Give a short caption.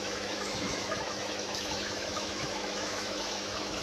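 Submersible aquarium pump running with a steady hum, its outflow splashing and trickling into the tank water.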